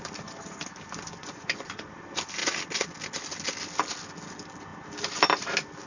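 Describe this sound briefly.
Irregular metallic clinks and knocks from handling a new rear brake rotor and tools: the rotor is unwrapped from its plastic bag, wiped down and slid onto the wheel hub.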